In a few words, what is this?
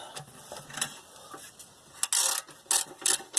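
ratchet wrench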